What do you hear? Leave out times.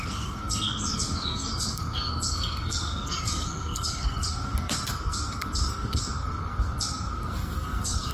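Birds chirping over and over, faint: many short, quick falling chirps, with a few light clicks now and then.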